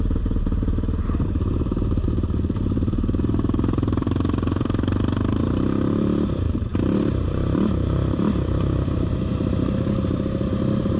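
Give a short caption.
Sport ATV engine running under throttle along a trail.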